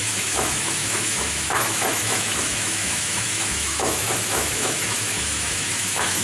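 Ground meat sizzling in a frying pan on a gas hob, a steady hiss, with a few sharp knocks of a knife chopping on a wooden cutting board.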